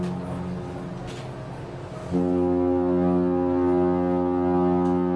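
Cruise ship's deep horn sounding long blasts. One blast dies away about a second in, and the next starts abruptly a little over two seconds in and holds steady.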